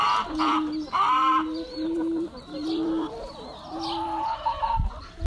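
Hens clucking, a run of drawn-out calls repeating about once a second, with sharper squawks in the first second and a half.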